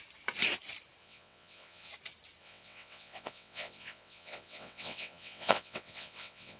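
Small wood fire crackling, with scattered small pops and clicks and one sharper snap about five and a half seconds in.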